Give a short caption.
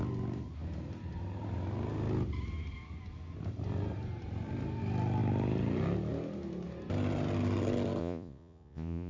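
Drift cars at full throttle, engines revving up and down over and over with tyre squeal, in a few clips cut one after another.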